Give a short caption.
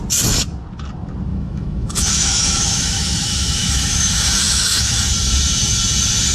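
Air compressor running with a low rumble while a racing tire is aired up.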